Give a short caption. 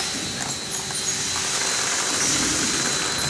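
Popcorn production line machinery running: a steady mechanical hiss with a constant high whine and a lower hum, and light scattered rattling from popcorn tumbling in a rotating perforated drum.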